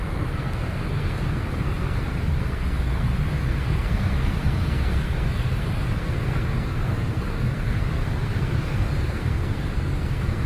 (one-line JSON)
{"title": "中山區聚葉里, Taipei City - Walking across the different streets", "date": "2014-02-27 08:26:00", "description": "Walking across the different streets, Traffic Sound, Environmental sounds, Birdsong, Went to the main road from the alley\nBinaural recordings", "latitude": "25.06", "longitude": "121.52", "timezone": "Asia/Taipei"}